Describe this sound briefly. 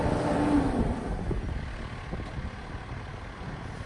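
Freightliner M2 garbage truck's diesel engine idling.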